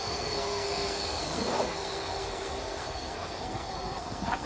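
Arrows Hobby BAE Hawk RC jet's electric ducted fan whining in flight, a steady high tone that slowly falls in pitch as it passes, over wind rumble on the microphone.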